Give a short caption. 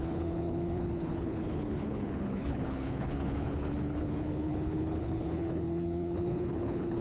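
Bajaj Pulsar NS200's single-cylinder engine through its stock exhaust, pulling at city cruising speed with the revs rising and falling on the throttle.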